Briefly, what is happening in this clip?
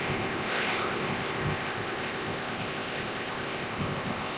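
CNC lathe running its cycle, a steady machine whir with coolant spray, while a step drill bores the hole for tapping.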